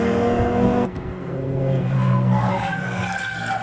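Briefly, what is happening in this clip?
Racing car engines revving hard as the cars pass, their notes climbing and dropping back at each gear change, with tyre squeal and skidding.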